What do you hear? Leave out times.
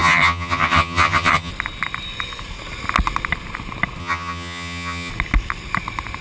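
Wind buffeting and crackling on the microphone of a camera mounted on a moving scooter.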